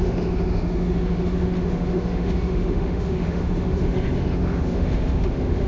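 Bus engine and road noise heard from inside the cabin while driving: a steady low hum with no sudden events.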